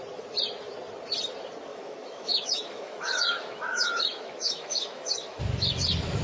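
Small birds chirping: short, high chirps repeated every half second or so, with two lower chirps near the middle, over a faint steady hum. A low rumble of background noise comes in near the end.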